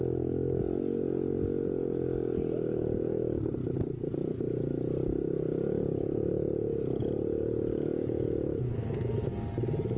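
Small four-stroke peewee dirt bike engine running under way over rough trail, a steady note that shifts near the end, with a clatter about three and a half seconds in. The bike had taken in water and was not running right; the rider says it is starting to die.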